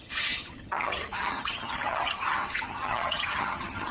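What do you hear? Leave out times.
Water in a sink basin swished around by hand with a silicone spatula, in rhythmic sloshes.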